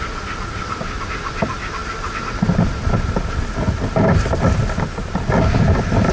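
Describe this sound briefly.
Irregular knocks and scrapes of wooden beehive boxes and frames being handled, mixed with puffs from a beekeeper's bellows smoker. A faint steady high whine runs underneath.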